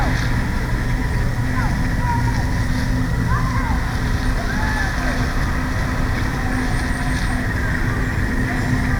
Soundscapes > Nature
Dendrophone is a site-specific sound installation by Peter Batchelor located in Alice Holt Forest, Surrey, UK, that transforms local environmental data into immersive sound textures. These recordings are made directly from the installation’s multichannel output and capture both its generative soundscape and the ambient natural environment. The sounds respond in real-time to three key ecological variables: • Humidity – represented sonically by dry, crackling textures or damp, flowing ones depending on forest moisture levels. • Sunlight energy – conveyed through shifting hissing sounds, juddery when photosynthetic activity is high, smoother when it's low. • Carbon dioxide levels – expressed through breathing-like sounds: long and steady when uptake is high, shorter and erratic when it's reduced. The installation runs on a DIY multichannel system based on Raspberry Pi Zero microcomputers and low-energy amplifiers.
alice-holt-forest, artistic-intervention, data-to-sound, Dendrophone, field-recording, modified-soundscape, natural-soundscape, nature, phenological-recording, raspberry-pi, sound-installation, soundscape, weather-data